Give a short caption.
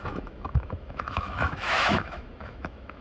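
Hands pressing and rubbing glued boat fabric flaps together on an inflatable tube: scattered scrapes, rustles and small clicks.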